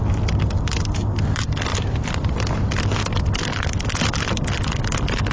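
Crinkling plastic of a Berkley PowerBait soft-bait bag being handled and opened, an irregular run of small crackles with a sharper click about one and a half seconds in.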